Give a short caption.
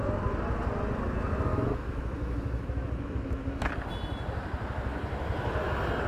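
Taro GP V3 motorcycle riding through busy city traffic: a steady engine and wind rumble on the rider's camera microphone, with the noise of surrounding vehicles.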